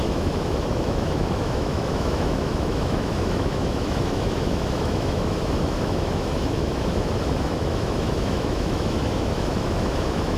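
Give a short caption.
Loud, steady wind noise buffeting the microphone from airflow past a camera in flight: a deep, even rush with no breaks.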